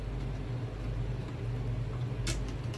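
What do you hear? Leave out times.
A steady low hum.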